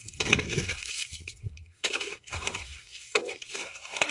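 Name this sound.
digging tool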